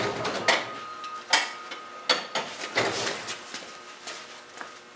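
Metal tools clinking and clattering in irregular sharp knocks as someone rummages in a steel roll-cab toolbox, the loudest clank about one and a half seconds in, dying down toward the end.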